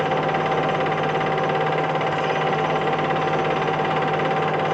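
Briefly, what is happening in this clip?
Steady machine-like hum and hiss with a constant whine over it, unchanging throughout, with no speech.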